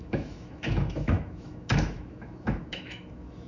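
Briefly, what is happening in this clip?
Single-stage reloading press being worked to crimp .357 Magnum cartridges: scattered metal clicks and clunks from the handle and ram, and brass cases knocking as they are set into and taken out of the shell holder and a plastic loading block.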